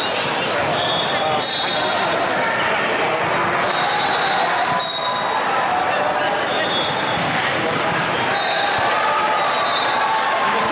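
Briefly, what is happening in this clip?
Busy sports-hall din around volleyball games.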